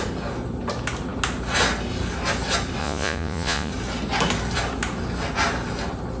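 A metal spoon stirring and scraping in a stainless steel brew pot as dried malt extract is poured in, in irregular strokes, over the steady low hum of the propane burner.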